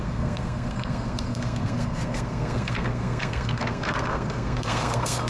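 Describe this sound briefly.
Window tint film being pressed, smoothed and shifted by hand on a wet curved window.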